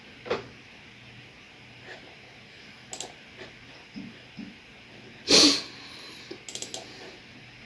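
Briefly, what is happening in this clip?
Scattered soft clicks and taps from the HP EliteBook 8470p laptop's touchpad buttons and keyboard as installer dialogs are worked.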